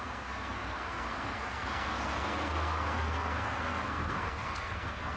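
A passing vehicle: a low rumble and rushing noise that swells to its loudest about two and a half seconds in, then fades.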